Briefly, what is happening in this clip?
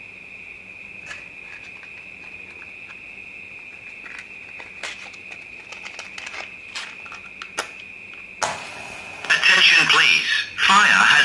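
A faint steady high whine and low hum.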